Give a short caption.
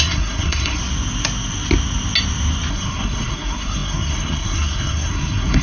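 A metal spoon clinking and scraping against a jar of grated parmesan and a ceramic baking dish.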